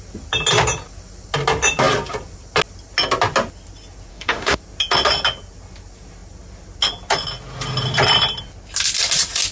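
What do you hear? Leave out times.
Glass drink bottles clinking against each other and being set down with sharp knocks into plastic storage bins.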